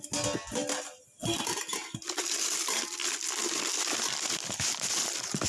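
A few light clinks, then from about a second and a half in a steady close crinkling and rustling of handled material.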